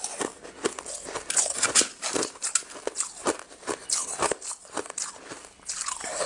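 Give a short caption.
Crushed ice being bitten and chewed, a dense run of sharp, loud crunches close to the microphone.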